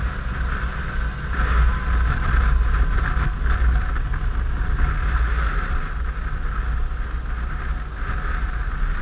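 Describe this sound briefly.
Suzuki Burgman 650 maxi-scooter riding at road speed: its parallel-twin engine runs steadily under loud wind rumble on the microphone.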